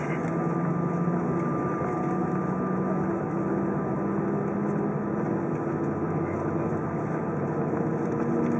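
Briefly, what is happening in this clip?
Cabin noise of an Airbus A320 taxiing, heard inside the cabin: a steady engine hum whose tones drift slowly in pitch, over a steady high whine and a general rushing noise.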